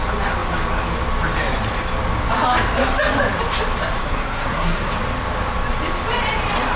Occidental Ave. S, Seattle, WA, USA - Street Headaches (Underground Tour 2)
Just east of former butcher shop. Following a historical overview of street-level reconfiguration, tourist relates recent news story about cement poured into sewer pipe. A nearby compressor pumps out water. "Bill Speidel's Underground Tour" with tour guide Patti A. Stereo mic (Audio-Technica, AT-822), recorded via Sony MD (MZ-NF810).
12 November 2014, 11:22